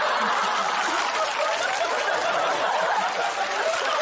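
Studio audience laughing and clapping, loudest at the start and slowly easing off.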